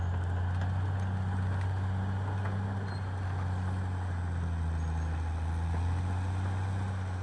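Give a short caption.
Caterpillar D6R XL crawler bulldozer's diesel engine running hard while the dozer pushes through brush and felled trees.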